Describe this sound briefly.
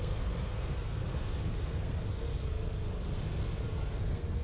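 Wind buffeting a helmet-mounted microphone while riding a single-cylinder KTM Duke motorcycle, with the engine running underneath in a steady, unbroken rush.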